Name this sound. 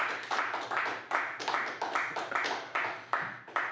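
applause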